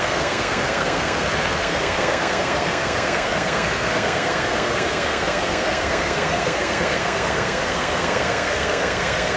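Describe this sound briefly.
Shallow mountain stream rushing over rocks and riffles, a steady wash of water.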